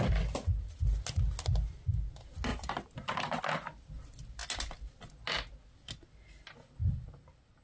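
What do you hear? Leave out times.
A stamp being inked on a Memento ink pad.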